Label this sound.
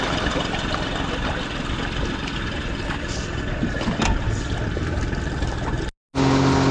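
vehicle engine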